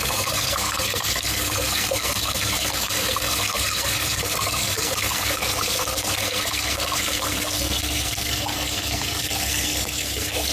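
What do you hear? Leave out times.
Water running and trickling steadily into a garden goldfish pond, with a faint steady hum underneath.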